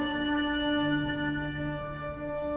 03 Antonio Vivaldi_ Adagio in D mol (Arranged for organ by J.S. Bach)